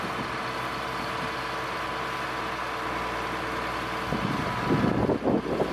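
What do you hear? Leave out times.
Engine of a 2001 Ford F750 digger derrick truck running steadily at idle.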